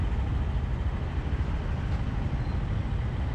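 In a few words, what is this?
traffic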